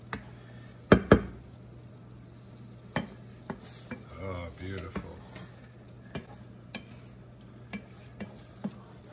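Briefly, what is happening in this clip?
A wooden spatula stirring beaten eggs and sliced zucchini in a frying pan, the eggs sizzling gently as they set, with scattered taps of the spatula against the pan.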